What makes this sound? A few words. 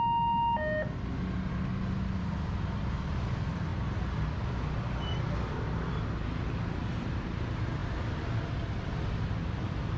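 crossing alarm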